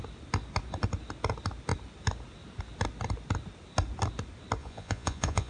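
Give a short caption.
Seal-carving knife cutting into a seal stone.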